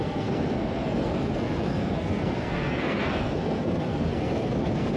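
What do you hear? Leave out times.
Steady road rumble and wind noise of a car driving along.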